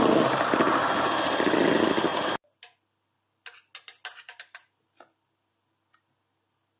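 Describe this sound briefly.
Electric hand mixer running steadily, its twin wire beaters whisking egg whites to a froth in a plastic bowl.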